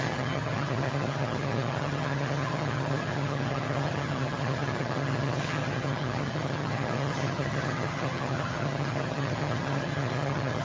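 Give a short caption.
Steady low mechanical hum with a faint hiss behind it, and a few faint ticks scattered through.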